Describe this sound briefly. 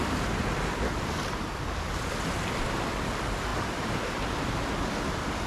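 Choppy sea waves washing and breaking over shoreline rocks, rising and falling in steady surges, with wind on the microphone.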